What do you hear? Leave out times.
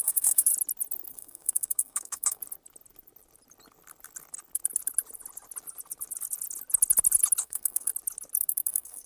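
Bat calls.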